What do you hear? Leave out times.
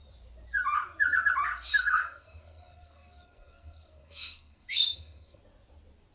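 Medan-type white-rumped shama (murai batu) singing.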